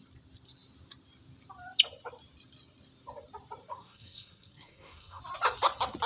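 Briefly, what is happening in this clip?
Helmeted guineafowl calling.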